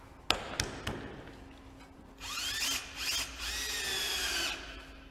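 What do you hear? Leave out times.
Cordless drill-driver driving a screw through a fixing plate at a ridge-tile joint down into the ridge batten.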